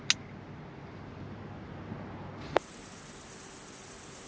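A faint low hum with a sharp click a third of a second in; near three seconds a second sharp click, then a steady high-pitched chorus of crickets chirring at night.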